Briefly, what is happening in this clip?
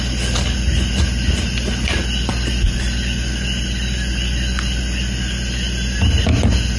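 Soft knocks and clicks of small objects being picked up and set down.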